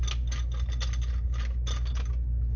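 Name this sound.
drain parts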